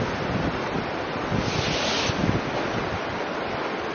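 Sea surf and wind on the microphone: a steady rushing wash with gusty low rumble, and a brief louder hiss swelling and fading about two seconds in.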